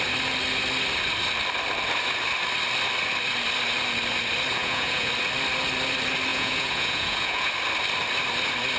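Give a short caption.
Open 500cc winged micro sprint car's engine at racing speed, heard from on board: it runs at high revs, its pitch dipping and climbing again several times as the car laps. A steady rush of noise lies under it.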